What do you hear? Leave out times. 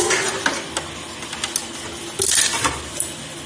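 Light clicks and scrapes of a coil of thin copper tube being handled and worked into place beside a fridge compressor.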